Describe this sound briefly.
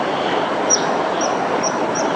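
Steady background noise of distant traffic.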